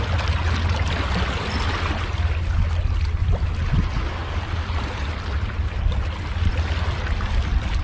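Seawater washing and trickling over a low rock shelf as small waves break across it, over a steady low rumble of wind on the microphone.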